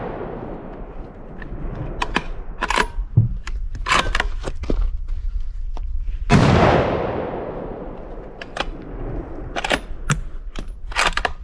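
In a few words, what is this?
rifle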